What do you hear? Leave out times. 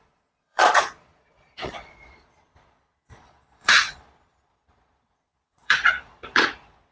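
Kitchen clatter: a string of irregular sharp knocks and clinks as cookware and utensils are handled, with a few louder strikes spread through and short silences between.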